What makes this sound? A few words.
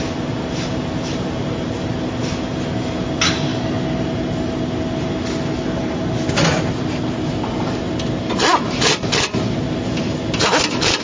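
brake caliper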